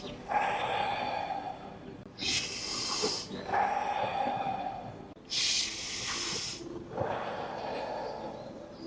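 A person breathing deeply and audibly in a paced breathing exercise: a sharp, hissing breath alternating with a longer, lower, airy breath, repeating about every three seconds.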